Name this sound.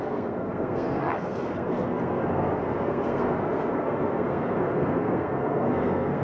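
ship machinery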